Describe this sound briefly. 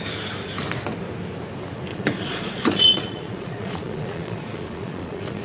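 Steel ladle clinking and scraping against a stainless steel pot while stirring boiling milk. There are about a dozen sharp metallic clinks scattered irregularly, a few of them ringing briefly, over a steady low hiss.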